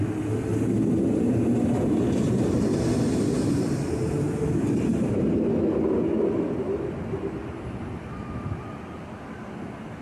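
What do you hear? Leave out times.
NMBS/SNCB AM66 electric multiple unit pulling out and running past at low speed, with a steady rumble of motors and wheels on the rails.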